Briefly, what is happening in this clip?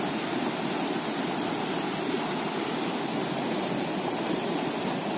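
Rapids of a fast mountain river rushing over boulders: a steady roar of white water.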